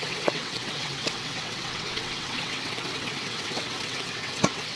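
Kitchen knife slicing raw chicken fillet on a plastic cutting board, the blade knocking the board three times, the last knock near the end the sharpest, over a steady watery hiss.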